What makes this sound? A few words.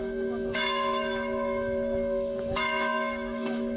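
church bell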